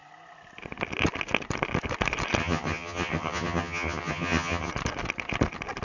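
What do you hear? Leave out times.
Dense, rapid clicking and crackling picked up by an underwater microphone.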